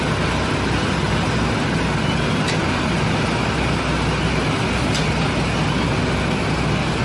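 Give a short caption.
Steady machine roar of a gas-fired conveyor bread oven and its burner blower running.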